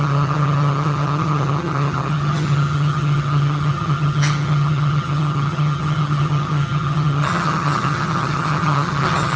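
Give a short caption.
Commercial kitchen extraction hood fan running with a steady hum. A few light clatters of utensils and plates sound over it.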